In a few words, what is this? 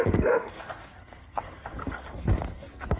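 dog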